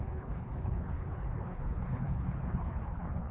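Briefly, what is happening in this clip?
Outdoor background noise: a steady low rumble and hiss with no engine or machine running.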